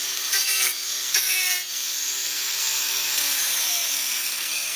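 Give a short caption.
Cordless angle grinder fitted with an Arbortech TurboPlane carving disc, shaving a fir batten. The motor's pitch dips and recovers again and again as the blade bites into the wood, and the cutting turns choppy.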